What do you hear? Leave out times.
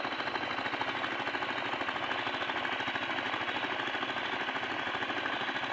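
Diesel engine of a wooden river boat running steadily with a rapid, even knocking beat.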